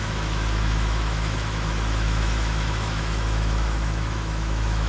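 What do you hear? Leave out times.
Belarus 510 tractor's diesel engine running at a steady speed under load, driving a wheat thresher through its PTO shaft. The thresher adds a steady rushing whir as wheat straw is fed in.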